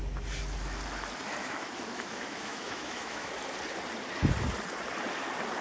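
Creek water running steadily. A low rumble stops about a second in, and a brief low sound comes about four seconds in.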